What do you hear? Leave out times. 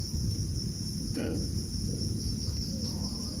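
Steady high-pitched chorus of crickets and other night insects, with scattered faint clicks.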